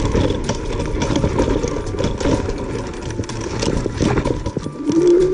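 Dual-motor electric scooter ridden hard over rough, bumpy off-road ground: a low rumble with constant rattling knocks from the scooter jolting over the terrain, and a wavering motor whine that swells up about five seconds in.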